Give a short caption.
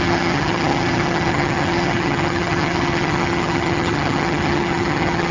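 Zetor 7340 Turbo tractor's four-cylinder turbo diesel engine running steadily at constant speed, as when pulling a plough, with no change in pitch or level.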